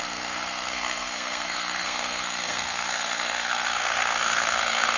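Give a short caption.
New Holland 3630 4x4 tractor's diesel engine working under load as it pulls a 22-disc harrow through the soil, with the harrow's discs and frame rattling.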